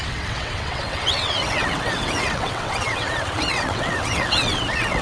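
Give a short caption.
A colony of common gulls calling: many short, overlapping cries that rise and fall in pitch, over a steady low rumble.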